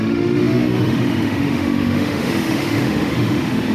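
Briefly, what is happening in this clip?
Road traffic, with a nearby vehicle's engine humming at a steady pitch over the noise of the road.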